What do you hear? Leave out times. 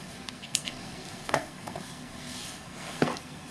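Pen and highlighter writing on paper.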